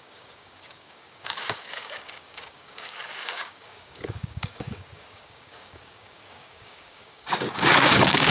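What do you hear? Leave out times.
Dry leaves and foliage rustling and crackling close to the microphone in three spells.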